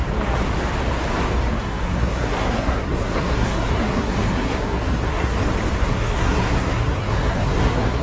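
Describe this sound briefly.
Steady rush of wind on the microphone and water along the hull of a moving passenger ferry, over a low, even rumble from the boat.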